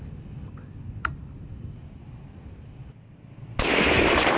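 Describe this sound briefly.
Low whispering.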